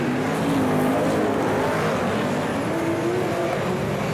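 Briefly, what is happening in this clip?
A pack of super saloon race cars' V8 engines running together on a dirt oval, revs rising and falling through the turns.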